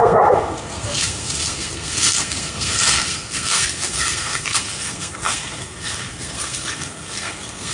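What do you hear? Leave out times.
A dog barking in two short runs.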